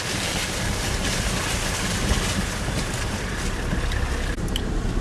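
Wind rushing over the microphone over the low rumble of a four-wheel drive running along a rough bush track. The hiss drops away near the end.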